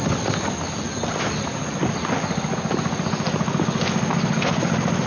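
Insects droning, a steady high-pitched chirring, with scattered sharp clicks and snaps. From about two seconds in, a low, rapidly pulsing buzz joins.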